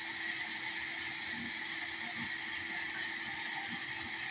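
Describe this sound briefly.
Large vertical band saw running and ripping a wooden plank fed through its blade.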